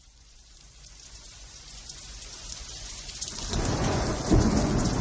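Steady rain fading in and growing louder, with a rumble of thunder breaking in about four seconds in.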